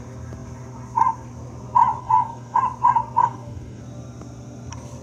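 An animal's short, harsh calls: one call, then a quick run of five about a second later.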